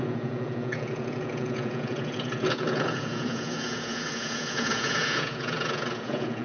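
Mini benchtop drill press running steadily while a freshly resharpened twist bit drills into aluminum, with a hiss of cutting from about two and a half seconds in to about six. The sharp bit cuts cleanly where the old bit had failed because it was dull.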